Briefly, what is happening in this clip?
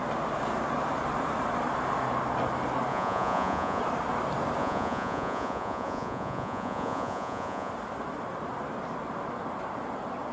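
Jabiru UL-450 light aircraft's four-cylinder engine and propeller droning steadily as it flies overhead.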